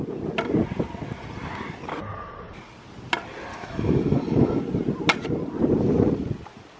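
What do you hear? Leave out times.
Stunt scooter wheels rolling on a concrete bowl.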